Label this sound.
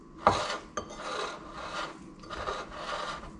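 spoon scraping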